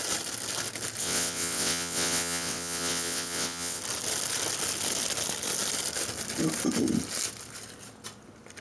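Packaging crinkling and rustling as it is handled: a dense run of small crackles that dies down about seven seconds in.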